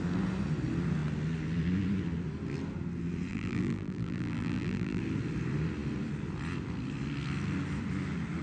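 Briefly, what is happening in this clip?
Several motocross bikes' engines revving up and dropping back, again and again, as they ride the dirt track.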